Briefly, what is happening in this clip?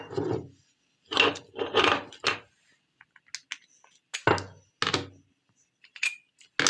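Metal meat grinder parts handled and taken apart: scattered short clinks and knocks.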